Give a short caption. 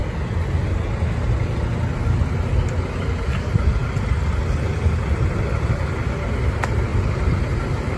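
Steady low rumble of a SunRail commuter train pulling away down the track.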